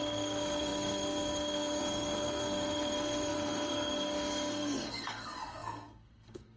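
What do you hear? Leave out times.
Small electric pressure washer's motor and pump running with a steady whine while the wand sprays.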